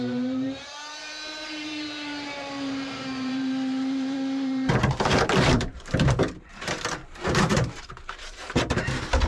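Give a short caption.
Corded oscillating multi-tool running with a steady high whine, its blade cutting into the fiberglass-and-balsa cored deck in loud, uneven bursts.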